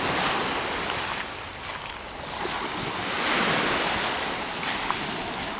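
Small sea waves breaking and washing up onto a pebble beach, swelling about half a second in and again around three to four seconds in, with a few short crackles on top.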